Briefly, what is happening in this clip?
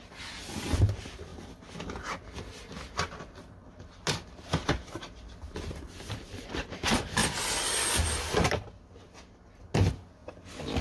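Hands handling a graphics card's cardboard retail box and packaging during an unboxing.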